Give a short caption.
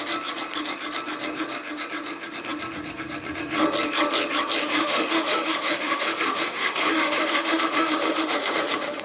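A few scattered knocks and clinks as the steel hammer head is handled in the vise.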